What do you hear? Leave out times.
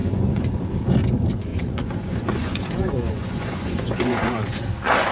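A man talking indistinctly, buried under wind buffeting on the microphone, with frequent sharp gust pops and handling knocks.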